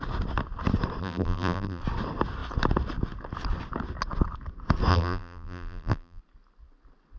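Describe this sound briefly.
Footsteps of a person walking on a trail.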